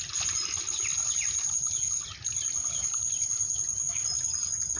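A steady, high-pitched pulsing insect trill that breaks off briefly about two seconds in, with faint bird chirps beneath it.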